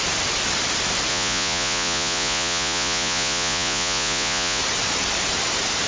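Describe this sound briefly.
Steady, loud hiss of static, strongest in the high frequencies and unchanging throughout, typical of an audio track recording no real sound.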